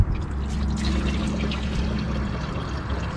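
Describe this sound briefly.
Engine oil dribbling and trickling from the oil filter of a Kioti DK4510 tractor into a plastic cup held beneath it.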